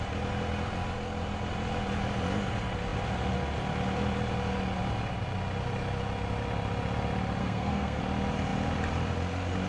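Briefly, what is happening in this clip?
Benelli Café Racer 1130's three-cylinder engine running at low revs on light throttle while riding slowly.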